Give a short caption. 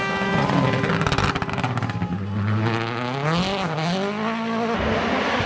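WRC Rally1 cars, a Hyundai i20 N Rally1 and an M-Sport Ford Puma Rally1, passing at full attack on a gravel stage: their turbocharged engines rev up and drop repeatedly through gear changes and lifts as each car goes by, with gravel spraying from the tyres.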